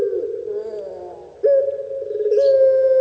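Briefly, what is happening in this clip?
Puter pelung dove cooing its drawn-out anggungan.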